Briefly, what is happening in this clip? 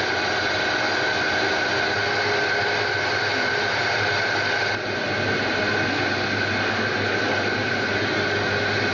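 Cheese vat's motor-driven stirrer running steadily in a vat of freshly set milk, as the curd is cut and stirred for halloumi, with a steady machine hum and a high whine.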